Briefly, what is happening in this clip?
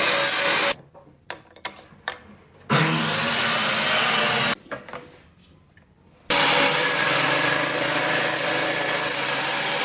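A table-mounted power saw running and cutting pine boards fed on a sliding crosscut table: a steady motor whine with the blade cutting through wood.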